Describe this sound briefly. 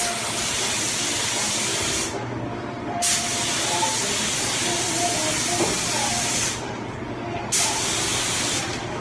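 Compressed-air paint spray gun hissing steadily as paint is sprayed.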